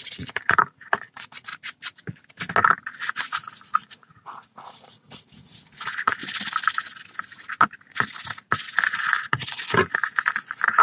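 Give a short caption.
Irregular scratchy rubbing strokes of a small hand-held pad worked over a painted leather bracer, broken by small handling clicks and a couple of sharp knocks as the bracer is moved on a stone countertop.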